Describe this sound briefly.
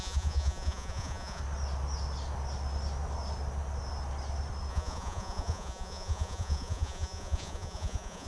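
Steady, high-pitched pulsing insect chorus, with a few sharp snaps of cassava stems being broken.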